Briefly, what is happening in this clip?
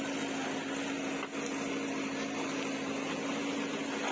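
JCB 3DX backhoe loader's diesel engine running steadily under load as the backhoe arm digs into dry soil, with a few faint knocks.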